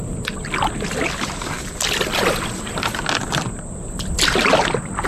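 Kayak paddle strokes splashing and dripping in calm creek water, about four strokes a second or so apart, over a low steady rush of water and wind.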